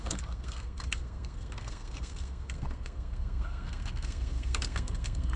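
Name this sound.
hand tools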